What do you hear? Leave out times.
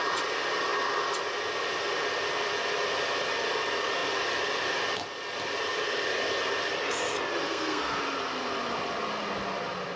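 Nilfisk GM80 canister vacuum cleaner running with a steady roar and high motor whine, its dust bag full.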